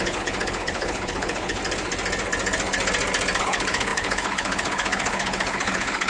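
Massey Ferguson 1035 DI tractor's three-cylinder diesel engine idling steadily, with an even, rapid diesel clatter.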